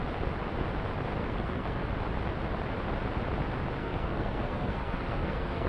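Steady hiss of an old film soundtrack, with nothing else over it.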